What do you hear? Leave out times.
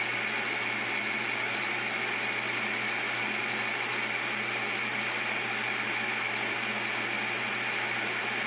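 South Bend lathe running at about 800 RPM while a CCMT carbide insert takes a 40-thousandths turning cut in rifle-barrel steel at a very slow feed: a steady motor hum under a continuous cutting hiss.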